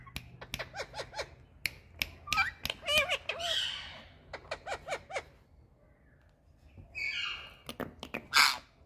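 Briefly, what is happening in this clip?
Indian ringneck parakeet calling: sharp clicks and chirps, harsh screeches and short rising whistles.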